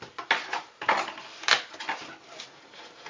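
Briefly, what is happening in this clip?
Cardboard packaging being handled: a cardboard insert pulled and shifted inside a cardboard box, with bouts of scraping, rubbing and tapping of cardboard.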